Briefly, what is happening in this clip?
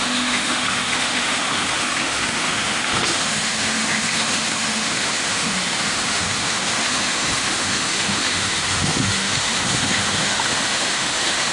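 Water pouring off artificial rock waterfalls and splashing steadily into a pool.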